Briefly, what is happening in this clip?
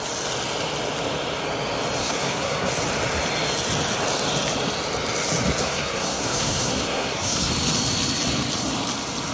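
Bissell upright vacuum cleaner running, its hose sucking crushed food out of a plastic tub, with small bits clicking up the hose.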